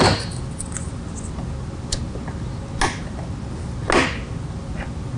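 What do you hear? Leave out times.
Plastic push-pin retainers being pried up with a screwdriver and popped out of a Ford F-150's plastic radiator shroud.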